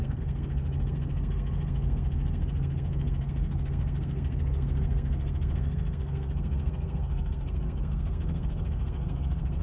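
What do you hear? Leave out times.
Helicopter engine and rotor noise heard inside the cabin.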